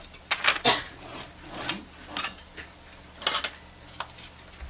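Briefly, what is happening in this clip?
Hand tools and component leads clicking, tapping and scraping against the metal chassis of a tube radio being rewired. The sounds are scattered single clicks early on.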